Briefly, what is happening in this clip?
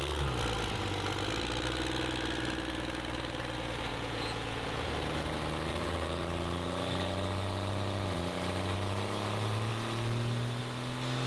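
Dodge Ram Cummins turbo diesel under full load on a chassis dyno.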